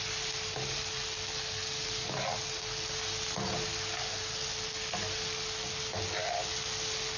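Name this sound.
frying food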